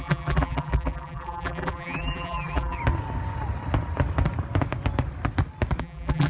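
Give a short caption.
Fireworks display: aerial shells and bridge-mounted fireworks going off in rapid succession, a dense, continuous run of bangs and crackles over a low rumble.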